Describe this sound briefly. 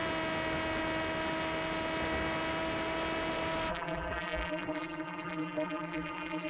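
Onboard sound of an FPV model plane in flight: the motor and propeller give a steady whine over a rush of wind.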